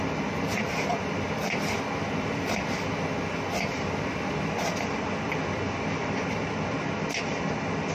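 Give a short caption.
Kitchen knife cutting an onion on a wooden cutting board.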